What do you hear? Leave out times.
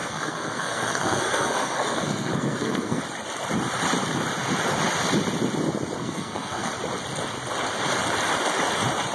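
Sea water rushing along a moving boat's hull, with wind on the microphone: a steady wash that swells and eases.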